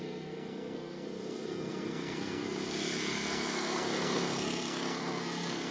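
Go-kart's Predator 212cc single-cylinder engine, stock but with its governor adjusted for more RPM, running with a steady note as the kart drives up and passes. It grows louder to a peak about three and a half seconds in, then eases off a little.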